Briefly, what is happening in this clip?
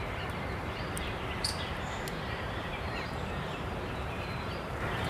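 Outdoor nature ambience: a steady hiss with scattered short bird chirps and clicks throughout.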